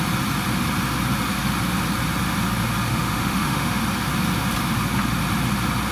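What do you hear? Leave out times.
JCB backhoe loader's diesel engine running steadily under load as the rear bucket digs soil and swings it up to a dump truck.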